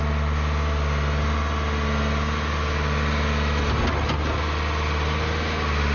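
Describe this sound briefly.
Caterpillar 931B crawler track loader's diesel engine running steadily while the machine pushes dirt, its note shifting slightly with the load.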